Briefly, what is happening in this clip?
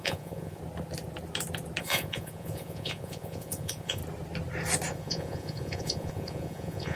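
Cutlery and dishes being handled at a table: scattered light clinks and taps.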